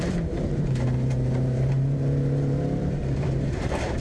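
Mercedes-Benz 190 Diesel rally car's engine running hard, heard from inside the cabin over the rumble of tyres on gravel. The engine note steps down in pitch about half a second in, then holds steady.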